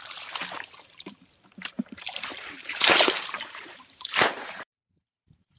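Hands splashing and sloshing in shallow, muddy paddy-field water, groping among the weeds for fish. The loudest splashes come about two and a half seconds in and again a second and a half later, then the sound cuts off suddenly.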